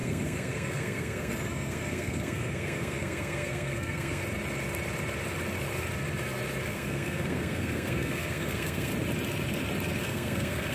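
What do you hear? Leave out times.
Small river boat's motor running steadily as the boat moves along.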